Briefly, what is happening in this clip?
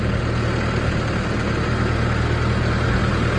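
Deutz farm tractor's diesel engine running steadily under load while pulling a rear-mounted mower through grass.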